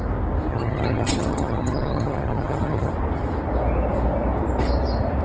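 A few short, faint bird chirps over a steady low rumble, with a couple of sharp clicks.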